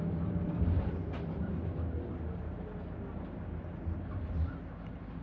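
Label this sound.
bus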